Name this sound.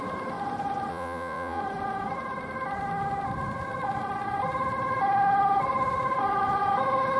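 ambulance siren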